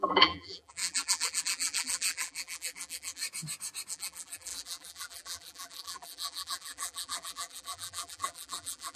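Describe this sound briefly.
Sandpaper rubbed by hand in fast, short strokes over a turned wooden axe handle.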